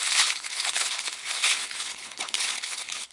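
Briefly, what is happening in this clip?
Baking paper being handled, crinkled and folded.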